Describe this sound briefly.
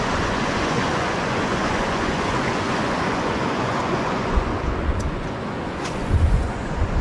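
Steady rushing of river water running over a shallow rocky riffle.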